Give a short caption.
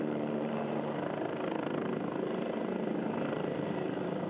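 Helicopter landing: steady rotor beat and engine hum as it descends and hovers over a rooftop helipad.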